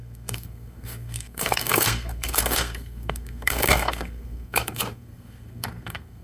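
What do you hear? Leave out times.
Paper being handled and torn while a journal page is put together: scattered small taps, rustles and crinkles.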